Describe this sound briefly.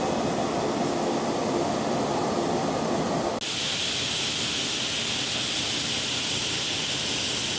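High-speed rotary cap assembly machine running: a steady mechanical running noise with a strong hiss.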